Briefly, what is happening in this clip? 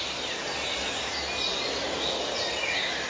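Nature soundscape of many birds calling, with short chirps and calls overlapping all the way through over a steady, even hiss.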